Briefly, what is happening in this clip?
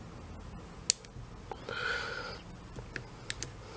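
Small clicks, ticks and scraping handling noise as the brush card and spring-loaded carbon brushes are fitted back over the commutator of a Milwaukee impact driver's motor.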